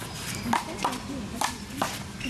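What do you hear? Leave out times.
A one-wall handball rally.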